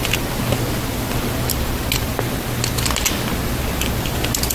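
A few faint, irregular small clicks of a metal ring and needle-nose pliers against a fused Hama bead piece as the ring is worked through one of its holes.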